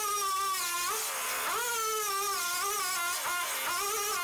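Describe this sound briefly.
Gas-powered earth auger engine running hard as it bores into wet clay, its pitch rising and dipping over and over as the load on the bit changes.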